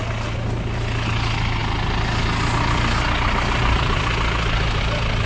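An engine idling, a steady low hum that holds unchanged throughout.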